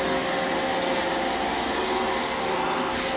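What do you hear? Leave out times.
iRobot Roomba i6+ robot vacuum running on a hardwood floor: a steady whirring hum from its suction motor and brushes, with a few tones that shift slightly in pitch as it moves.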